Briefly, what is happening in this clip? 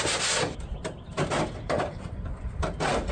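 Electric angle grinder working over the steel door skin, grinding and brushing off rust and gunk, with stretches of rapid rhythmic pulsing as it bites.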